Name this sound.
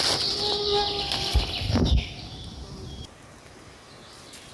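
rustling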